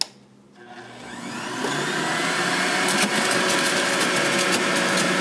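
Breville Juice Fountain Multi-Speed juicer switched on with a click, its motor spinning up over about a second and a half and then running at a loud, steady whine on speed setting four.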